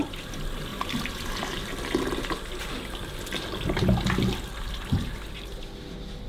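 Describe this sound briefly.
Kitchen tap running steadily into a bowl of onions in a sink while hands rub the onions clean under the stream, with a few soft knocks of vegetables against the bowl.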